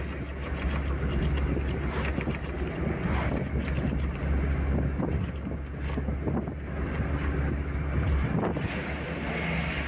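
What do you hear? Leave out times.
Car cabin noise at highway speed: a steady, loud low rumble of engine and tyres with wind on the microphone, and a few short knocks scattered through it.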